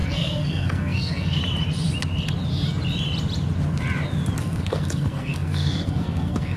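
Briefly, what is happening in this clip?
Many small birds chirping and calling in quick, overlapping phrases, over a steady low hum.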